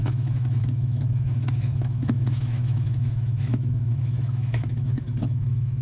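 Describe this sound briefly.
A steady low hum runs throughout, broken by a few brief dropouts.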